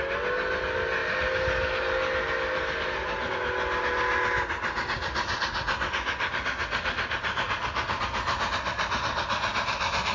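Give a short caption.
Milwaukee Road 261, a 4-8-4 steam locomotive, approaches blowing its steam whistle, several tones sounding together, in four long blasts.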